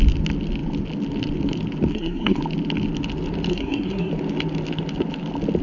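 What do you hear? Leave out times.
Underwater ambience over a shallow coral reef.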